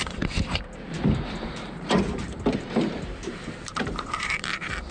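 Irregular knocks and thumps against a small boat's hull and floor while a caught sunfish is handled and laid down.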